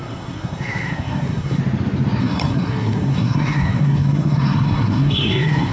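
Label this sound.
crow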